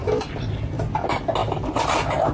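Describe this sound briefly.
Metal pots and utensils clattering and clinking as washed dishes, including a stainless steel pot, are stacked into a plastic dish rack.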